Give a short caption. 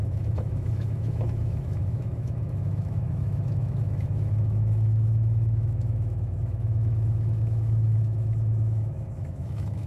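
Truck engine running steadily as the truck drives slowly over a dirt track, heard from the cab.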